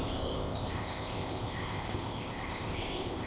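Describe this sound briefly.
Woodland birdsong.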